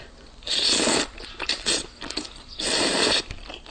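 A person slurping in mouthfuls of thick stir-fried rice noodles, with wet chewing in between. There are two loud slurps, one about a second in and one about three seconds in.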